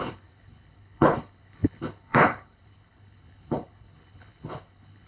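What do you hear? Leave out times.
Knife cutting cooked chicken breast on a wooden cutting board: about eight irregular knocks of the blade against the board.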